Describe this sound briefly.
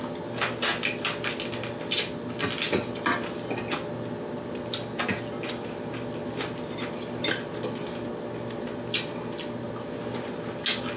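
Mouth and hand eating sounds.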